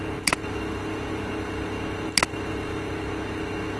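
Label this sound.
computer mouse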